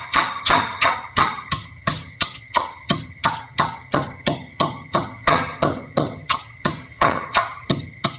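Pestle pounding in a stone mortar, crushing garlic, salt, sugar and green bird's eye chilies into a paste: steady dull strikes at about two a second, a couple landing harder near the end.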